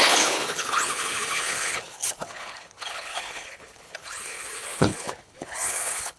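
Electric motor of a Traxxas RC truck whining up in throttle bursts, one long burst first and then shorter ones, as the truck drives off.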